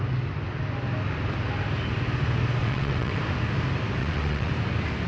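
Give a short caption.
Steady low rumble with an even hiss over it: outdoor background noise.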